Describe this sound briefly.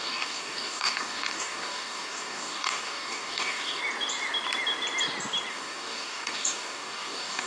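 Scattered small clicks and taps as hands press rhinestone trim onto a lampshade and handle a hot glue gun, over faint outdoor ambience with faint bird chirps.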